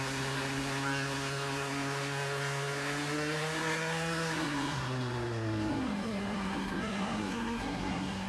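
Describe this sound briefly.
Portable fire pump's engine running at low revs.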